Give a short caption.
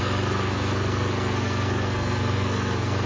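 Toro Recycler lawn mower's single-cylinder Briggs & Stratton engine running steadily at a constant speed on its newly replaced carburetor, heard close up at the carburetor and governor linkage.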